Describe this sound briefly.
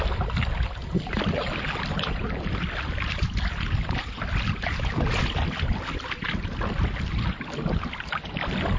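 Water splashing and lapping around a canoe as it is paddled with a wooden single-blade paddle, with wind rumbling on the microphone.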